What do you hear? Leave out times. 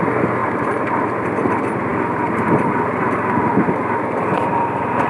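Motorcycle running at riding speed with tyre and road noise from a dirt track, steady throughout.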